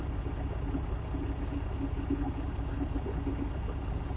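Steady low rumble of a truck's engine running, heard from inside the cab.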